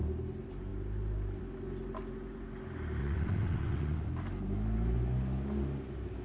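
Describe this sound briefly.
A car engine running close by on the street, its note rising and falling as it drives past, over low traffic rumble.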